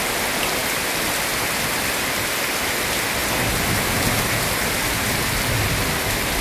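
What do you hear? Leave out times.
Steady rain falling on foliage, an even hiss throughout.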